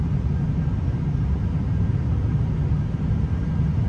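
Airbus A320 flight-deck noise on short final approach: a steady low rumble of airflow and engines.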